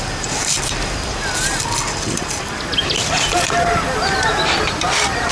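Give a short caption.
A cleaver chopping shallots and tomato against a wooden log.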